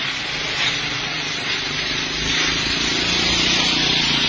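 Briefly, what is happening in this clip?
Vehicles driving past on a wet road: a steady watery hiss of tyres and spray.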